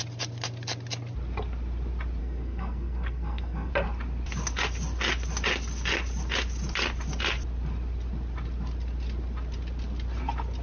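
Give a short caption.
Raw beef patted dry with paper towel on a steel tray: soft taps and rustles.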